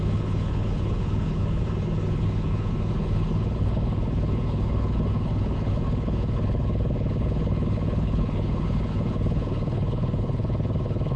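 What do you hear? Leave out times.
Helicopter's turbine engine and rotor running, a loud steady drone with a fast low throb.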